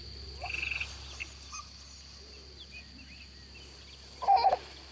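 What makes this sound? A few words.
duck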